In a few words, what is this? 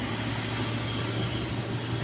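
vehicle engine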